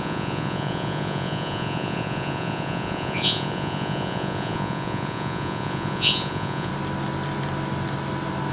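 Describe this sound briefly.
Short, high bird chirps, a handful scattered through.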